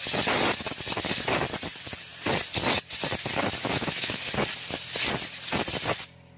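Compressed-air blow gun hissing in a series of short blasts as it blows dirt off a motorcycle's rear drum-brake backing plate; the air cuts off sharply near the end.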